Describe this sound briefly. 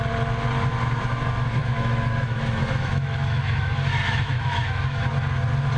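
Volvo 855 race car's inline five-cylinder engine heard from inside the cabin, running hard at fairly steady revs, with road and wind noise.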